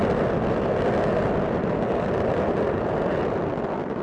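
Space Shuttle's solid rocket boosters and main engines firing during ascent: a steady, dense rumbling noise without a break.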